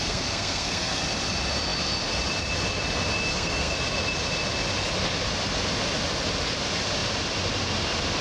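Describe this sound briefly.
Freight cars of a mixed freight train rolling past on a curve: a steady rolling rumble of wheels on rail.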